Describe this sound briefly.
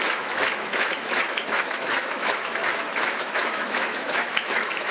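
Large theatre audience applauding at a curtain call, a dense, steady clapping that neither builds nor dies away.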